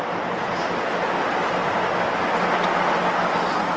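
Steady outdoor ambience of a golf course with a gallery of spectators waiting quietly around the green, a soft noise with a faint low hum under it. The chip shot's club strike does not stand out.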